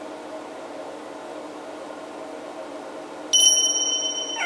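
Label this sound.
cat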